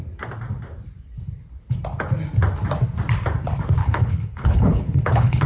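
Table tennis rally: the ball clicks off the bats and bounces on the table in a quick, uneven run of sharp knocks. A couple of lone knocks come first, then a short lull, and the rally starts about two seconds in.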